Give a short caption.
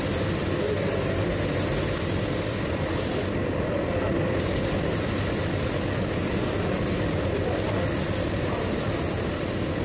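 Gravity-feed air spray gun hissing as it sprays primer onto a car fender, in long passes.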